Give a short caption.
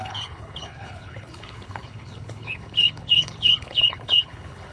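A group of domestic ducklings peeping, a busy chatter of short high chirps.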